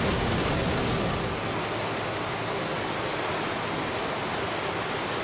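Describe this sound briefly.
Steady rushing of a waterfall's water pouring into a canyon.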